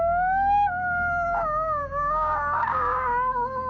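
A long, high wailing cry of grief, held unbroken and slowly sinking in pitch.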